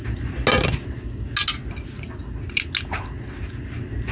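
Small sharp clicks and taps of a diecast model truck and its plastic base being handled and worked with a small screwdriver. One loud click comes just under a second in, followed by a few lighter clicks.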